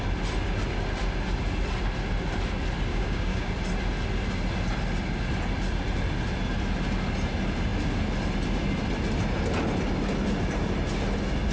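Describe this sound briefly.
A long freight train of tank cars and boxcars rolls steadily past close by, its wheels clattering over the rail joints.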